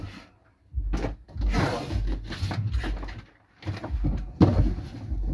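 Packing tape ripped off its roll in two long pulls and pressed down onto a cardboard box, with a sharp knock against the box partway through.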